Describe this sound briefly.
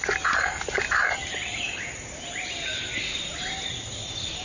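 A steady insect drone with bird calls.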